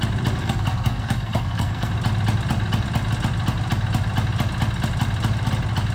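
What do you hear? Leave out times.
Vespa PTS scooter's two-stroke single-cylinder engine idling steadily at an even rhythm, with no revving.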